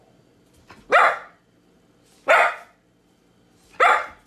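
Young puppy barking three times, short sharp barks about a second and a half apart, barking for a treat that is being held back until it obeys.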